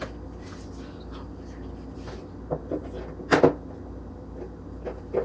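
Small plastic toys being picked up and set down on a cardboard box: a handful of light taps and knocks, the loudest a quick double knock a little past the middle.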